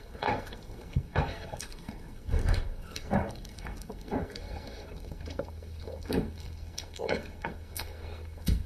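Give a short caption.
Close-up eating sounds: chewing on chicken pieces, and a metal spoon tapping and scraping in a ceramic bowl of chicken soup. These come as a run of scattered small clicks and taps.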